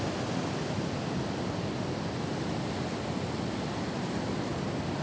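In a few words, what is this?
ocean surf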